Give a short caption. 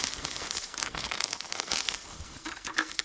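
Blue plastic maple sap collection bag crinkling and rustling as gloved hands handle it and hang it back on the tree's tap.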